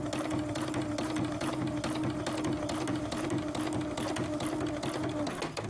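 Domestic sewing machine stitching free-motion embroidery at a steady speed, a hum with rapid needle clicks, stopping about five and a half seconds in. A single sharp click follows about a second later.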